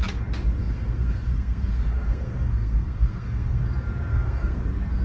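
A few light clicks from the old head gasket being lifted off the engine block, about half a second to half a second in, over a steady low rumble.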